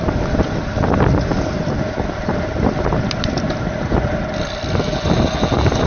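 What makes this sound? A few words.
bicycle wind noise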